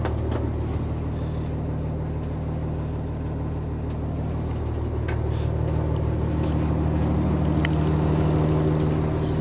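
Steady low hum of the barge's DAF 1160 diesel engine idling, heard inside the cabin, with a few faint clicks and a short knock near the end.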